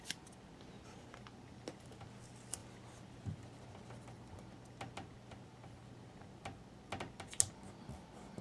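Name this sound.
masking tape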